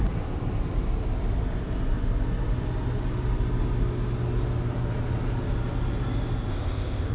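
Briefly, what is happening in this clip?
Cable car gondola travelling along its cable: a steady low rumble with a hum.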